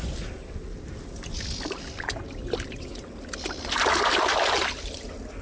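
Handling noise as a small caught fish is worked off a fishing hook: a few light clicks and rustles, then a louder rustling scrape lasting about a second, over a low steady rumble.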